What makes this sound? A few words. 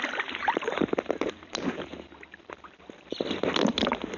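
water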